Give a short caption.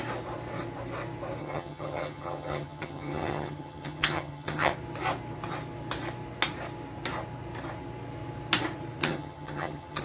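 A metal spoon stirring and scraping through thickening milk sausage gravy in a small 8-inch frying pan, with frequent sharp clicks of the spoon against the pan. A steady low hum runs underneath.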